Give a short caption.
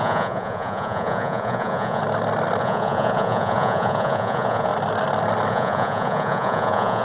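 Heavy modified pulling tractor's bank of supercharged engines idling steadily after its pull.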